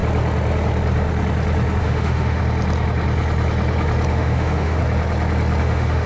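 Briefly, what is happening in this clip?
Single-engine light aircraft's engine and propeller running at low power on the ground, heard from inside the cockpit as a loud, steady drone.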